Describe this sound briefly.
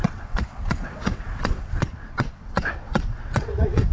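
Husky sledgehammer striking a metal stake pin being driven into hard ground.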